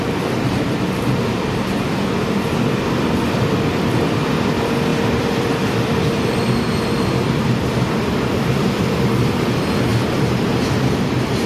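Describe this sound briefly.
Rajdhani Express LHB passenger coaches running through a station at speed, coach after coach going by with a steady, unbroken rumble of wheels on the rails.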